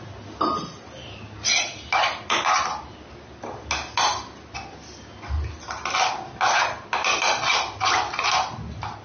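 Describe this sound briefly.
Steel spoon stirring corn flour and water into a thin batter in a plastic bowl, clinking and scraping against the sides in quick runs.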